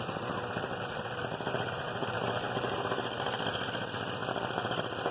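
Scroll saw running with a No. 2 blade, cutting around a glued-up maple and walnut-aspen ring: a steady, rapid buzz of the reciprocating blade working through the hardwood.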